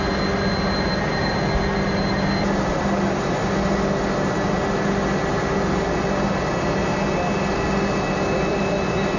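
Loud, steady engine-room machinery noise from a running Wärtsilä RT-flex82T seven-cylinder two-stroke low-speed diesel main engine, with a constant low hum.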